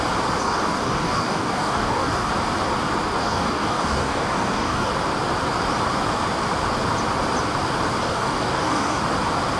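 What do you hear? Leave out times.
Small waterfall plunging into a rock pool: a steady rush of falling water.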